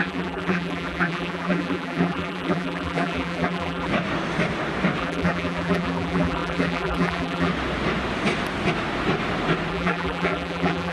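Steam-hauled train running, with a steady rhythmic clatter about twice a second over a continuous rushing noise.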